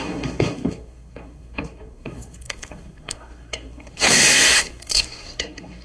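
Cordless drill/driver spinning briefly, about two-thirds of the way in, as it backs a #35 Torx pump bolt out of a Mercedes 722.9 transmission's front pump. Before it come light knocks and clicks as the aluminium housing is tipped over and the bit is set on the bolt.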